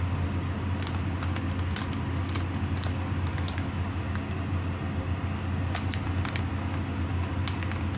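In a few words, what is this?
spoon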